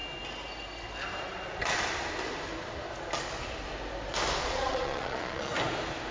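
Badminton rackets striking the shuttlecock in a rally: four sharp hits about a second or a second and a half apart, each with a short echo in a large hall, over a steady murmur of voices.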